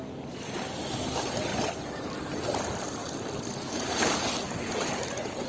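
Bare feet wading through shallow sea water, a small splash at each step about once a second, over the steady wash of small waves.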